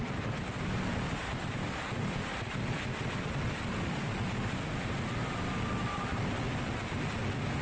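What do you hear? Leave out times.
A dense fireworks barrage at a Kerala temple festival: firecracker explosions so many and so fast that they merge into one loud, continuous crackling rumble with no break.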